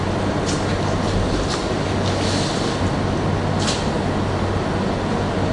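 Steady rushing background noise with a low hum, broken by a few short clicks about a half, one and a half and three and a half seconds in.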